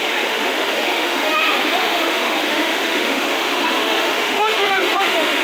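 Rushing water of a mountain stream cascading over rocks, a steady, unbroken rush.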